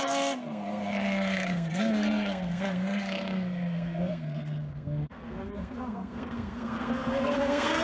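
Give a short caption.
Rally car engines at full throttle on a dirt stage, revving up and dropping back through gear changes and lifts.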